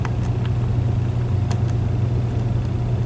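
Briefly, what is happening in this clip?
Lock pick and tension wrench working the pins of a Medeco Biaxial cylinder lock.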